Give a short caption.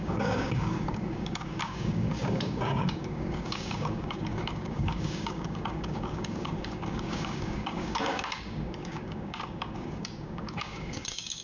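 Hard plastic clicks, taps and rattles as a Toyota Yaris driver's power window switch panel is handled and pressed back into the door trim.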